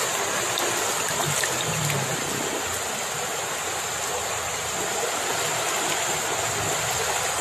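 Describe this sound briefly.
Shallow river flowing over rocks: a steady rushing and babbling of water, with a few brief clicks.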